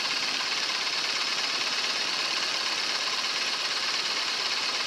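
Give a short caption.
Railroad crossing warning bell ringing steadily at a light-rail grade crossing with the red signals flashing and the gates down.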